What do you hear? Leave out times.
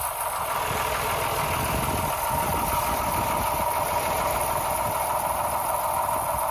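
The three-cylinder diesel engine of a 1974 John Deere 830 tractor idling steadily.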